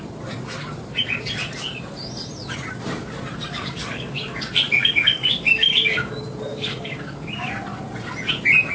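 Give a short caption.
Caged red-whiskered bulbuls singing against each other in a contest.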